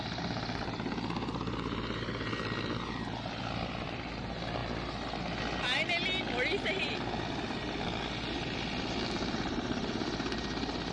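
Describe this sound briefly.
Helicopter rotor and engine drone from a helicopter hovering low and descending.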